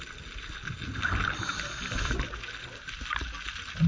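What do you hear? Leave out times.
Scuba regulator breathing heard underwater.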